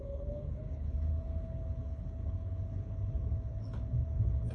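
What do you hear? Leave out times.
Bombardier TRAXX BR186 electric locomotive moving off under power.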